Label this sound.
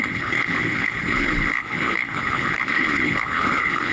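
dirt bike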